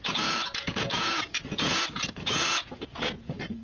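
Steel parts of a homemade forge burner scraping and squeaking as the pipe and bolted top plate are worked off the square mixing box: four harsh scrapes in the first three seconds, then several shorter ones.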